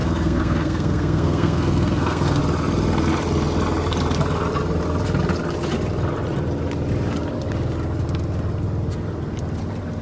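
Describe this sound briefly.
Boat's inboard engine running steadily.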